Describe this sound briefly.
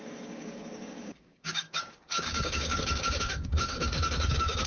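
Hand file rasping on steel at the vise: two short strokes.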